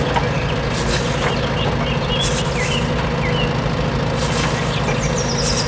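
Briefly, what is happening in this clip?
Heavy excavator engine running steadily.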